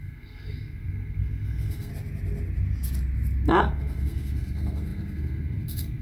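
A wax crayon rubbing back and forth on paper as a small cutout is colored in, faint and steady.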